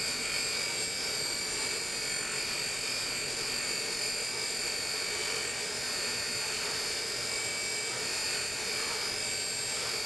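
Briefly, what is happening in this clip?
Valve refacing machine's grinding wheel running, grinding the face of a Fiat 1200 engine valve.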